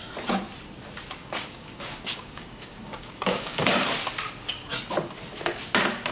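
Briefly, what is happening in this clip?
A door and a person moving about: a run of knocks, thuds and scuffs.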